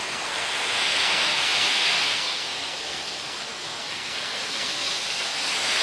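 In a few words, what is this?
ocean waves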